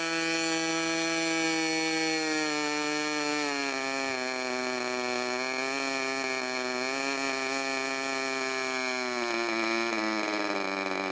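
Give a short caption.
Freshly overhauled, Clarence Lee-modified K&B .61 two-stroke glow-fuel model airplane engine running fast with a propeller, a loud, high buzz.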